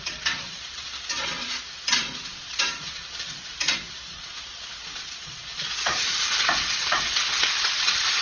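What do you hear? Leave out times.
A metal spatula taps and scrapes in a cast-iron skillet, breaking up ground beef.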